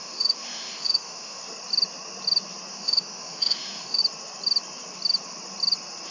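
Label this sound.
insect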